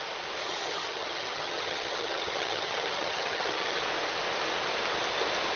Soundscapes > Nature
Inland Nor'easter Wind and Rain
An hour of sounds from an approaching Nor'easter. It's mainly wind and rain with some crickets chirping in the background. My downstairs neighbors windchimes can be heard occasionally. I would have recorded more audio but wind driven rain was beginning to enter the condo unit! Recorded with a Zoom H6 Essential audio recorder. The recorder was placed indoors on top of a cheap Ikea table located behind a screen door. A small "camera umbrella" was used for rain shielding. Audio edited with Sony Vegas Pro 22.0 (Yes, it can edit audio) and AVS Audio editor.
nature, Noreaster, rain, weather, wind